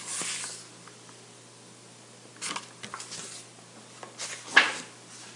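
Soft rustling and handling noises from a hardback picture book's paper pages as it is moved and its pages handled, a few brief rustles with one sharper one near the end, over a faint steady hum.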